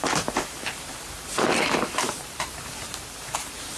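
Handling noises as someone leans down and reaches for things: a few light clicks and knocks, with one louder rustle about one and a half seconds in.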